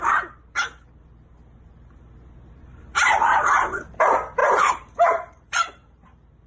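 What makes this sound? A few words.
dog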